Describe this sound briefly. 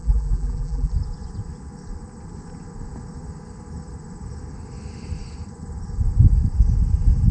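A steady, high-pitched drone of field insects.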